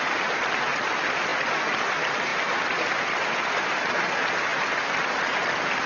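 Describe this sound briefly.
A packed concert audience giving a huge round of applause, steady and unbroken.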